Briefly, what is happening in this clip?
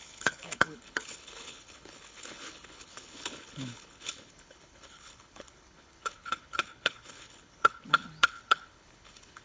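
Large knife blade scraping and cutting at the ground and a rope, with dry leaves crackling.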